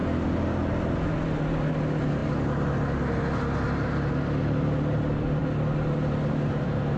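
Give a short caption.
Home-built trike's 200 cc pushrod engine running under load while riding.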